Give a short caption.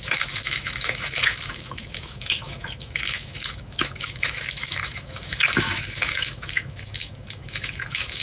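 Candy wrapper crinkling and tearing as it is peeled off by hand.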